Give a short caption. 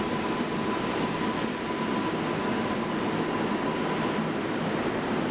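R188 subway train (a converted R142A) standing at an underground platform with its equipment running as a steady noise.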